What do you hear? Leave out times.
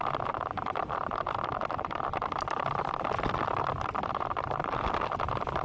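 Wind rushing over the microphone and tyres rolling on asphalt during a fast downhill bike ride, a steady rushing noise with frequent small knocks and rattles from the bumps in the road.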